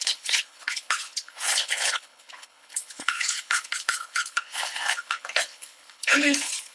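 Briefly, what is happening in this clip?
Wooden spoon and chopsticks clacking and scraping against a wooden bowl and dishes while someone eats: many short, irregular clicks and scrapes.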